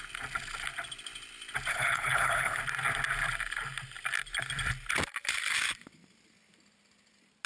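Chainsaw running low while the hinge wood of a felled pine cracks and the tree tips, then a cluster of sharp loud knocks as the trunk crashes down about four and a half to five and a half seconds in; after that it goes nearly quiet, with one more short knock near the end.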